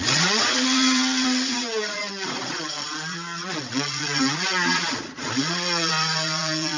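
Homemade mini drill press's DC motor drilling into a thin wooden board: its whine rises over the first second, then sags in pitch and recovers several times as the bit bites into the wood and the load eases.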